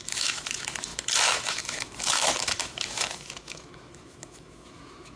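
Foil wrapper of a trading-card pack being torn open and crinkled by hand for about three seconds, loudest in two surges in the middle.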